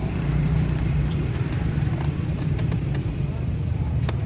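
Steady low rumble of street traffic or a nearby engine running, with voices in the background and a few light clicks near the end.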